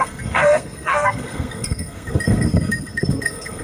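Hunting dog barking three times in quick succession while on a scent trail. Then rustling and crunching in the scrub, with a faint high ringing repeating in the background.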